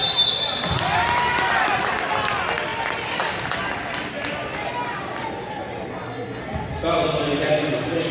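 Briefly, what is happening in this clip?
Gym sound of a basketball game.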